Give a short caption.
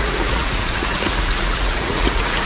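A small rocky creek running steadily, with scattered footsteps and clicks from people walking over leaf litter and stones.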